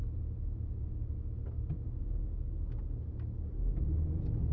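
DAF CF lorry's diesel engine running with a steady low rumble, a few faint clicks over it; it grows a little louder nearly four seconds in.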